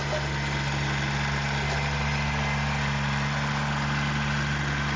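Kubota BX sub-compact tractor's three-cylinder diesel engine running steadily at an even pitch.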